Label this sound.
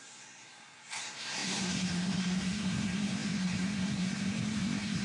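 car engine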